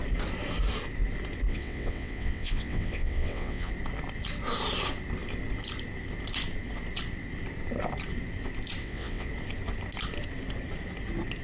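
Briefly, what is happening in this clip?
Close-miked eating sounds of a man chewing rice and mutton liver curry by hand: wet chewing and lip smacks with scattered clicks.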